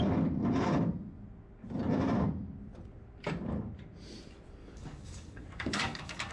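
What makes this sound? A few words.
tractor engine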